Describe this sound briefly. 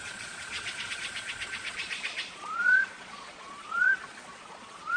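Amazon rainforest soundscape of calling frogs and other animals.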